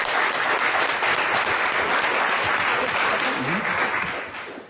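Audience applauding, with many hands clapping at once, dying away near the end.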